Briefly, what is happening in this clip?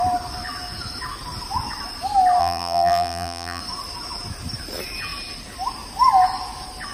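A bird calling over and over in short notes. Each note rises quickly.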